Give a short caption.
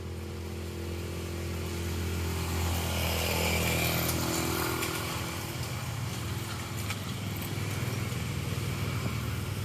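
Engine of a passing motor vehicle.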